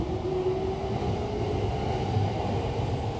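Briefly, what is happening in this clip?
Electric commuter train pulling out along a platform: a steady rumble of wheels on rail with the traction motors' whine rising slowly in pitch as the train gathers speed.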